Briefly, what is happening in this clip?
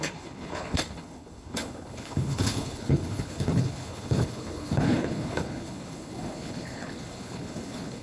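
A string of knocks and clatters.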